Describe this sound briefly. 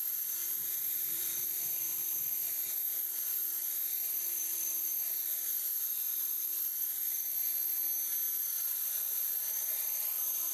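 Electric T-Rex 450 Pro RC helicopter with a five-bladed main rotor hovering low on a test hop: a steady high-pitched motor whine over the whir of the rotor blades.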